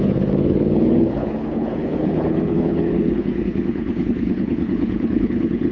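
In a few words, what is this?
motorcycle engine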